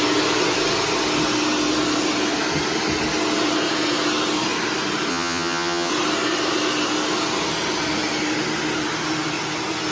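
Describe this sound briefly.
Shark Stratos upright vacuum running steadily over carpet.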